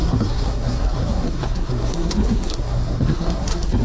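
Tornado winds buffeting a vehicle: a low steady rumble, with scattered ticks of blown dirt striking it.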